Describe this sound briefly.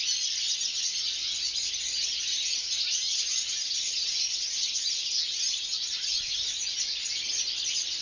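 A large flock of small aviary birds chirping all at once: a dense, continuous chorus of high-pitched chirps with no pauses.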